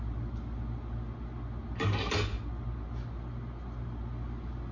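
Two sharp metal clanks from a cast-iron bench vise being worked to clamp a small piece of steel, a third of a second apart, the second the louder, over a steady low hum.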